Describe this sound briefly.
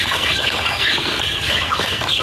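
A large flock of chickens clucking continuously, excited and crowding over food, with wings flapping as they jostle.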